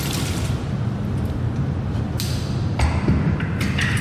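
Handheld emergency drench hose head being hung back in its wall bracket: a few sharp clicks and knocks of hard plastic and metal in the second half, after a hiss that dies away in the first second.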